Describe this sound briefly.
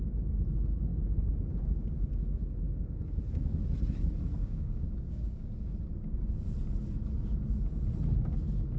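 Kia Carnival's diesel engine pulling under load up a ferry loading ramp, a steady low rumble heard from inside the cabin, with no sharp knocks or bangs.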